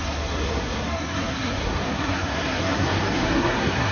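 Juvelen steel roller coaster train running along its track: a steady rumble that grows slightly louder, with a faint whine rising gently in pitch.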